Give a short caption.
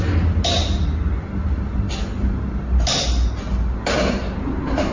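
A screwdriver working the screws of a plastic-and-metal consumer unit (circuit-breaker box): about seven sharp clicks and scrapes, irregularly spaced, over a steady low hum.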